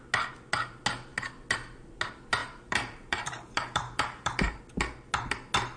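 Metal spatulas chopping ice cream and mix-ins against a wooden cutting board: a rapid, even run of sharp knocks, about three a second.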